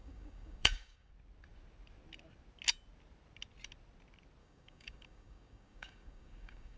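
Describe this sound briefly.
Shotgun shots during a dove hunt: five loud, sharp reports spaced irregularly, with fainter distant shots between them.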